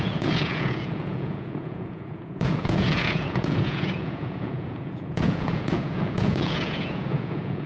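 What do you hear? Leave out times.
Daytime Italian fireworks battery in the Sanseverese style.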